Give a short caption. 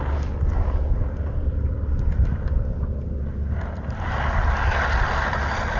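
Steady low rumble of wind buffeting the microphone out on open water.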